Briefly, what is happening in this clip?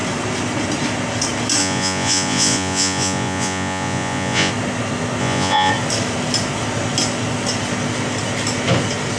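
Wire balloon whisk stirring sugar syrup in a stainless-steel saucepan, its tines clinking irregularly against the pan.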